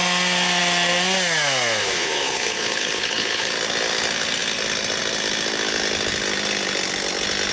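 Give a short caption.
Gas chainsaw cutting into a wooden plank, revving up and holding at full throttle.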